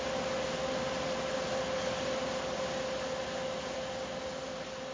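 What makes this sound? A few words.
microwave generator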